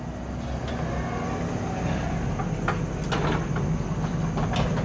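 Kubota compact track loader's diesel engine running and its tracks rattling as it drives closer, growing louder, with sharp metallic clanks and rattles in the second half.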